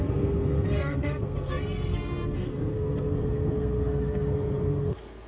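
Loud, steady drone of a jet airliner's engines heard from inside the cabin in flight, with a steady hum running through it. It cuts off suddenly about four and a half seconds in.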